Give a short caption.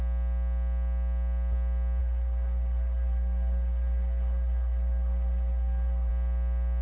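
Steady electrical mains hum with a buzz in the audio feed.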